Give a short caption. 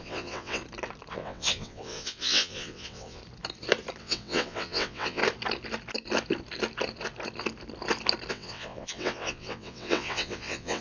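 Close-miked chewing of a mouthful of food, with many small wet clicks and crunches.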